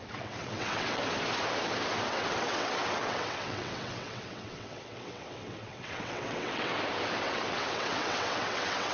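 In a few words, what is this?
ocean surf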